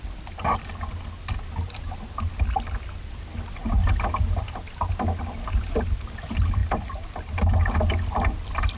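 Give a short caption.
Kayak out on choppy water: irregular paddle splashes and water slapping against the hull, each with a dull low knock.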